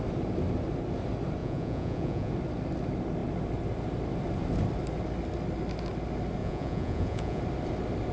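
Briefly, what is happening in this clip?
A car driving steadily at road speed, heard from inside the cabin: a constant low engine hum with road and tyre noise and a few faint clicks.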